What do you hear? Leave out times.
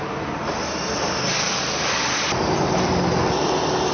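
Pneumatic workshop tool running in several short bursts with rattling and air hissing.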